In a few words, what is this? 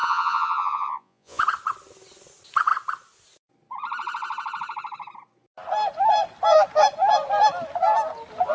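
bird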